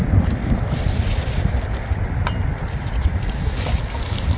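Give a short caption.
Wind buffeting the microphone, a low rumble that rises and falls throughout, with a few faint clicks and knocks above it.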